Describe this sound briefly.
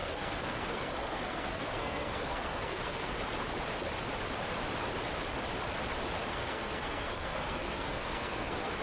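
A steady, even rushing noise with no distinct events, like running water or hiss.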